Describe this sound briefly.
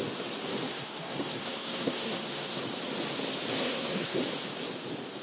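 Wind blowing through a field of ripe wheat: dry stalks and heads rustling in a steady rushing hiss that swells and eases with the gusts, with wind buffeting the microphone.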